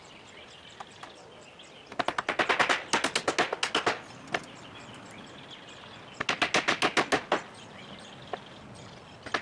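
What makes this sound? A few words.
impact driver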